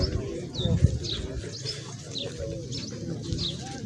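Small birds chirping repeatedly in short high notes over a low murmur of men's voices from a gathered crowd, with a couple of brief low thumps near the start and about a second in.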